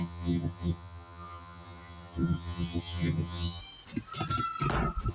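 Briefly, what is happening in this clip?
Computer keyboard typing.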